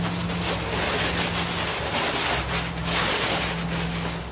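Large sheets of heavy brown paper moving pad rustling and crinkling as they are crumpled and torn up by hand, with two louder bursts of crackling rustle in the second half.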